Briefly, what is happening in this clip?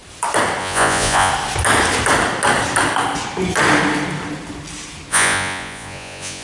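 Table tennis rallies: a celluloid ball clicking off the paddles and the table at a quick, even pace, echoing in a sports hall. There are short rallies early on and quiet gaps between points.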